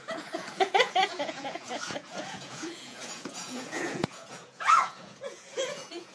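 Small terrier giving short, excited yips and whines as it plays with a basketball. There is a single sharp knock about four seconds in.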